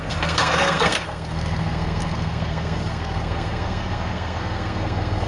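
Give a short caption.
An engine idling steadily throughout.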